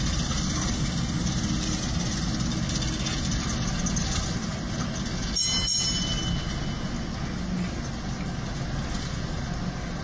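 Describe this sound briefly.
British Rail Class 08 diesel shunter's engine running as it pulls its brake vans away, fading steadily with distance.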